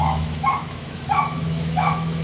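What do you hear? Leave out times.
A dog barking off-picture in short, high barks, about a dozen in irregular runs, over a steady low hum.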